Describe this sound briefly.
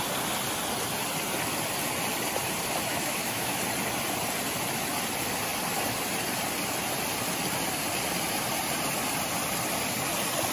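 Small forest waterfall and creek: water rushing and splashing steadily over rocks and fallen logs, filmed close to a little cascade over a rock ledge.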